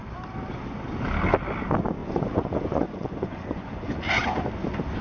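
Strong wind buffeting the microphone over the low running of a small passenger ferry's engine as it holds against the pier. A brief hiss about four and a half seconds in.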